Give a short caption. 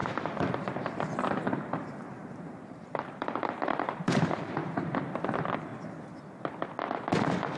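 Aerial fireworks display.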